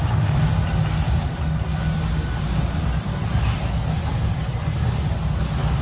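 Mirage volcano attraction erupting: a loud, steady, deep rumble with a hiss over it, from the show's eruption sound system and its gas fire jets.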